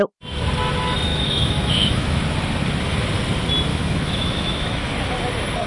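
Road traffic noise: a steady low rumble of motorcycle and car engines running close by.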